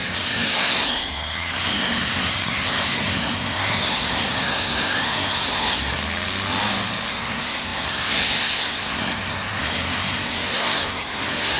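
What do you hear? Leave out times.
Demolition derby cars' engines running and revving on the dirt track, pitch rising and falling as several cars manoeuvre at once; loud throughout.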